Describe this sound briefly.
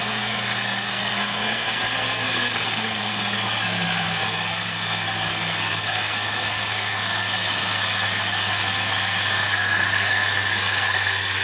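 Truck engine idling steadily, a low even drone with no revving.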